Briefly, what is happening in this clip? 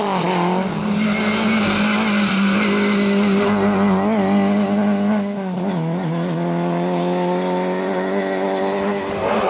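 Lada 2107 rally car's four-cylinder engine driven hard. The revs climb and drop sharply again and again through gear changes and lifts for corners, with steadier full-throttle stretches in between.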